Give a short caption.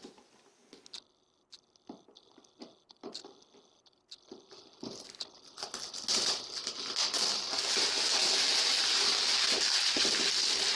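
Plastic packaging crinkling and rustling as a new angle grinder is unwrapped.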